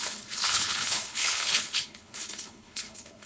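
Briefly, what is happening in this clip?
Clear plastic bags of model-kit runners crinkling as they are lifted out of a cardboard box and handled. The crinkling comes in repeated bursts with short pauses, with an occasional sharp click.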